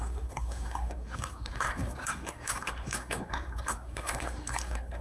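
Bulldog chewing, a run of small irregular clicks and crunches over a faint steady low hum.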